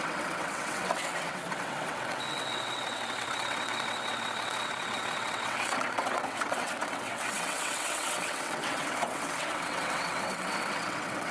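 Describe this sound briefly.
Manual side-load garbage truck's engine idling steadily, with loose recyclables clattering as a bin is tipped into the side hopper.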